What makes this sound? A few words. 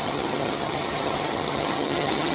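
ocean waves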